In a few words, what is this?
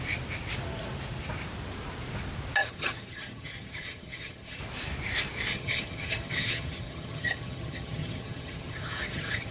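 scraping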